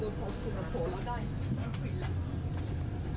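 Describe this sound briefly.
Passengers talking and moving about inside a crowded high-speed train coach standing at a platform, over a steady low hum.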